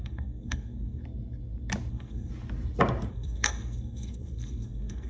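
A few small, sharp metal clicks and one duller knock about two and a half seconds in, from circlip pliers fitting a wrist-pin circlip into a chainsaw piston.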